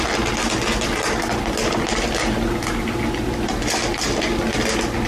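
Two puppies eating dry kibble from bowls: irregular crunches and sharp clicks as the pellets are chewed and knock against the bowls.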